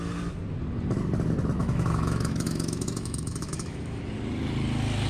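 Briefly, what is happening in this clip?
Road traffic.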